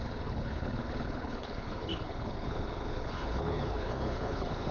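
BMW G 310 GS single-cylinder motorcycle riding slowly over a rough, stony dirt track, its engine running under a steady rushing noise. There are a few short knocks, and the engine note briefly rises and falls a little past halfway.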